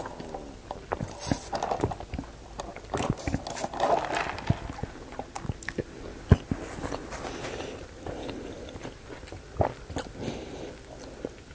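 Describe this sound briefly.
Close-miked ASMR eating sounds.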